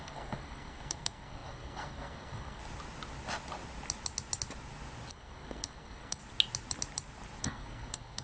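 Clicking at a computer: a string of short, sharp, irregular clicks, a pair about a second in and then a quicker scatter of them through the second half, over a low steady background hum.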